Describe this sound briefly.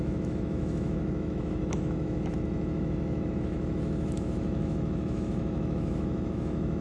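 A motor running steadily with an even hum.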